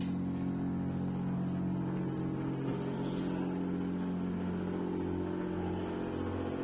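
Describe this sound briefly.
The ferry's diesel engine machinery running with a steady low drone and a slow, beating pulse underneath.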